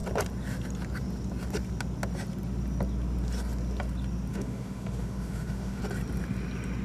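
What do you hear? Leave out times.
Old farm tractor engine running with a steady low rumble, with a few faint, scattered ticks.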